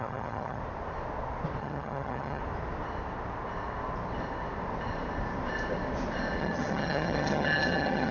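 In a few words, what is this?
train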